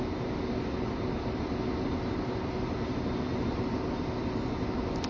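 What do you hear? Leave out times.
Steady hum of an idling diesel train, with a few held tones over a broad engine noise that does not change.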